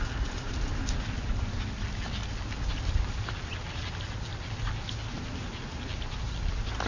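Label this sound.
horse hooves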